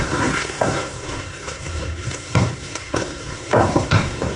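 Wooden spoon stirring and scraping a thick, sizzling tomato-and-meat pilau base in a stainless steel pot. A steady sizzle runs underneath, with a few sharper scrapes against the pot, the loudest near the start and about three and a half seconds in.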